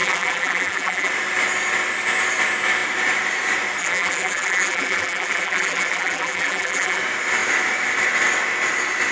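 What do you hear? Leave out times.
Tractor running steadily under load, heard from inside its cab while it pulls a tillage disc through the soil: an even mechanical drone with a strong hiss over it.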